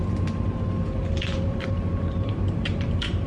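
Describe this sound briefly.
Close-miked clicks and crackles of a boiled prawn's shell being peeled apart by hand. They come scattered and irregular.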